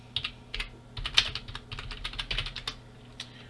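Typing on a computer keyboard: a quick run of keystroke clicks, thickest from about half a second in to two and a half seconds in.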